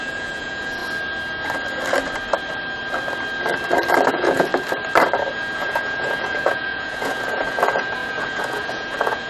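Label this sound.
chain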